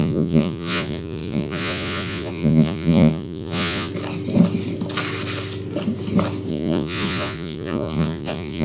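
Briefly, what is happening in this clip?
Mother pug licking her ten-day-old puppies: irregular wet licks and smacking sounds.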